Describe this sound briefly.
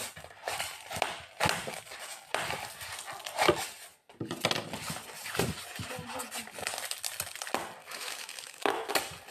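Yellow packing tape being picked at, peeled and torn off a white styrofoam box, with crackly scraping and crinkling of tape against foam, broken by two short pauses.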